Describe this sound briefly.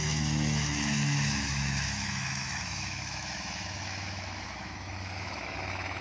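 A B-25 Mitchell bomber's two Wright R-2600 radial engines at takeoff power.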